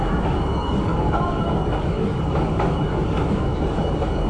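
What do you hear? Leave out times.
R42 subway train running over the Williamsburg Bridge tracks: a steady, loud rumble of wheels on rail, with a thin high tone throughout.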